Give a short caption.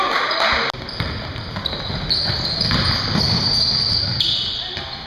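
Live basketball game in a gym: sneakers squeaking on the hardwood court and the ball bouncing, under indistinct players' voices in the echoing hall.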